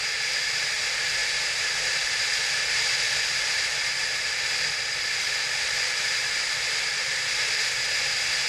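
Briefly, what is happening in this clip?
Motorcycle riding at steady road speed.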